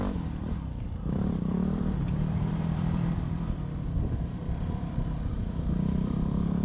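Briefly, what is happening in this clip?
Dirt bike engine heard from the rider's helmet, revving up and easing off again and again as the throttle opens and closes.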